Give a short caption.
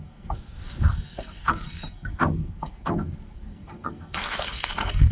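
Water slapping against an aluminium jon boat's hull, with scattered knocks on the boat, while a bass is fought on a spinning rod.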